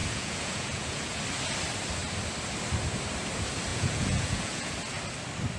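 Typhoon wind blowing hard through palm trees: a steady, unbroken rush of noise.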